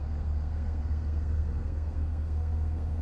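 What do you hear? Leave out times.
International DT466E inline-six turbo diesel of a 2004 Blue Bird 3800 school bus running at highway cruising speed, heard from the front of the cabin: a steady low drone over road noise.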